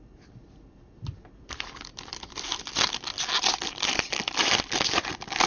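Foil trading-card pack wrapper crinkling and tearing as it is pulled open by hand, starting a little under two seconds in after a few faint clicks.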